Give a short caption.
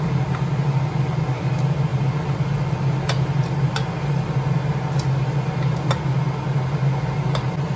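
A steady low hum with no break, with a few light clicks scattered through it.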